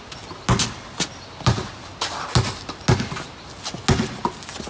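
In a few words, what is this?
basketball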